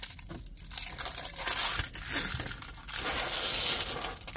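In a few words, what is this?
plastic film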